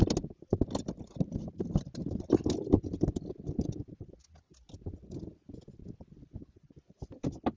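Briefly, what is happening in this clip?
Handling noise from metal tool parts: irregular clicks, knocks and clinks, with scraping and rubbing as parts are fitted and shifted on a wooden workbench. There is no running motor.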